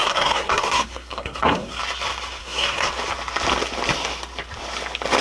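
Paper padded mailer being opened by hand: crinkling and rustling paper, with a few sharper crackles spread through.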